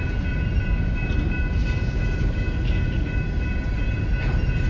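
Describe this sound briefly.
Empty coal train cars rolling past on the rails, a steady heavy rumble with several faint, steady high-pitched tones over it.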